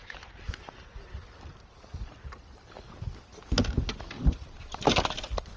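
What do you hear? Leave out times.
A musky being played from a boat on a bent rod: dull thumps on the boat and short exclamations from the anglers.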